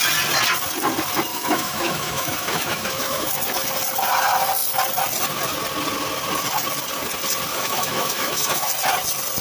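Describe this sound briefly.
High-pressure washer jet spraying water against a car's underbody.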